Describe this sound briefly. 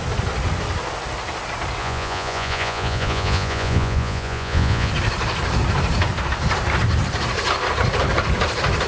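Steam locomotive and its coaches approaching and passing: a steam hiss that grows louder.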